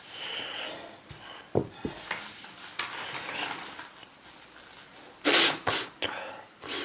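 Newspaper being handled and shifted over a drawing sheet: paper rustling with a couple of light knocks about one and a half seconds in and one loud, sudden crackle of paper about five seconds in.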